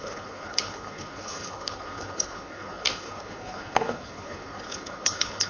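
Hand-held stainless steel lemon squeezer pressing a lemon half over a glass: a few light clicks and metal taps, a louder knock about three and a half seconds in, and several quick clicks near the end as the hinged handles are opened. A steady background hum runs underneath.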